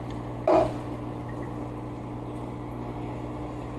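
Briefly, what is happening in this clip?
Steady low hum of running aquarium equipment (powerhead and filter) with water trickling and dripping.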